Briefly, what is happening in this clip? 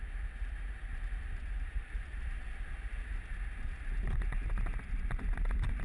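Luge sled runners hissing over the ice of the track at speed, with wind rushing over the microphone.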